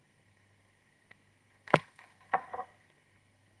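A single sharp click about halfway through, then a softer clink half a second later: small metal fishing tackle being handled as a snap link is clipped onto a lure.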